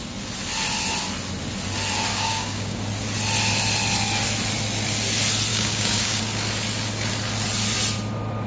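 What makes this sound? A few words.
air hiss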